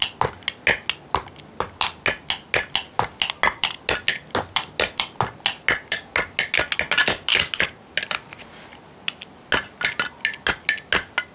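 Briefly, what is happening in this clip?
Fast, steady drumming.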